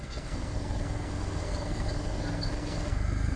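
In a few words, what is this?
motorcycle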